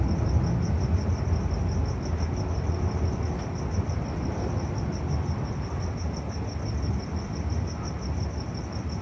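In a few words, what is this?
cricket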